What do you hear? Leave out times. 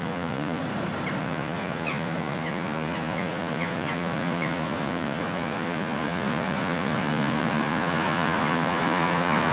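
Street traffic.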